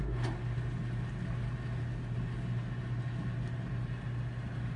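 Samsung clothes dryer starting up: the drum motor kicks in abruptly with a click and settles into a steady low hum as the drum turns a full load. There is no squeaking from the new belt, belt tensioner and drum bearings, which sounds about right for a freshly overhauled drum drive.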